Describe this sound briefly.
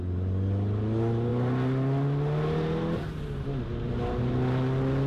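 Volkswagen Mk7 Golf GTI's turbocharged 2.0-litre four-cylinder engine accelerating hard from a standstill.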